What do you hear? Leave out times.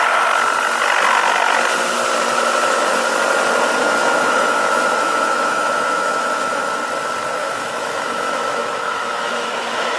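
Large electric scale model helicopter (XXXL Hughes 500, 2.65 m rotor) in flight: a steady high motor whine with rotor noise.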